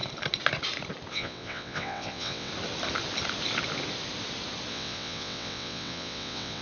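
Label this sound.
kibble bowl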